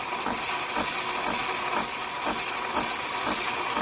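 Nespresso Lattissima Plus frothing and dispensing hot milk into a glass: a steady hiss with a regular pulse about twice a second.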